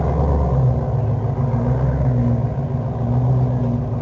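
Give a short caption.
Motor vehicle engine running at low speed, a steady low rumble with a slightly wavering pitch.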